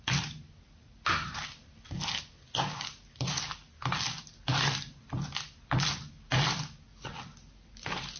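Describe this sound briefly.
Slime loaded with beads being stirred and folded in a glass dish.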